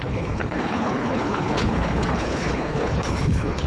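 Steady outdoor noise of road traffic with wind on the microphone, and a brief thump near the end.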